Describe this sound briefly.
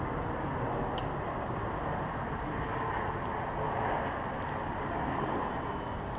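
Steady rumbling background noise, with a few faint light clicks scattered through it.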